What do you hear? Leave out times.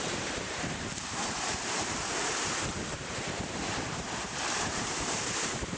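Small sea waves breaking and washing at the shoreline, in repeated hissing surges, with strong wind buffeting the microphone.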